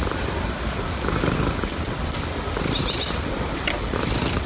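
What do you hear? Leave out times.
Calico cat purring softly while being stroked.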